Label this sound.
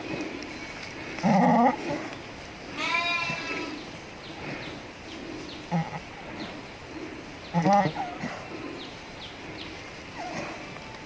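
sheep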